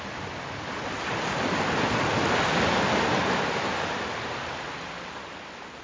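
A soft, even rushing noise with no tone in it, swelling to a peak about two and a half seconds in and then fading out.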